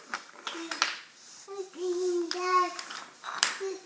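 A toddler making drawn-out, wordless vocal sounds in the middle, with a few sharp wooden clicks of toy train track pieces being handled in the first second and another knock near the end.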